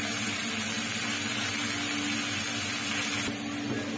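Steady kitchen background noise: an even hiss with a low steady hum under it, the highest part of the hiss dropping away near the end.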